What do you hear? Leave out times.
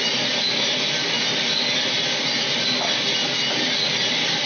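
1 kg Mill City drum coffee roaster running early in a roast, its rotating drum tumbling coffee beans with a continuous gritty rattle over the steady rush of its airflow. The sound is even and unchanging throughout.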